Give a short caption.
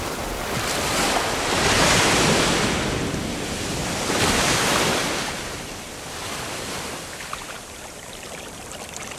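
Sea surf: waves breaking and washing in, swelling and fading in long, slow surges.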